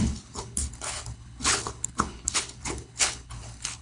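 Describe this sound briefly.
Thick, air-filled slime being squeezed, poked and stretched by hand.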